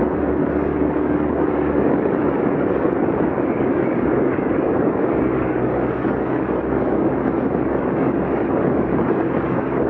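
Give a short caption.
Motorcycle riding along at road speed: a steady rush of wind over the microphone with the engine's even drone beneath it.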